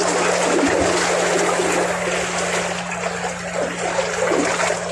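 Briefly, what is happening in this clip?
Small sea waves washing over shoreline rocks and trickling back off them.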